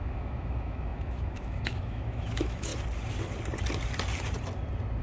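A reacher-grabber tool's jaws clicking and leafy roselle stalks rustling as it grips at a pile of cut stems. A few scattered clicks come from about a second in, over a low steady background noise.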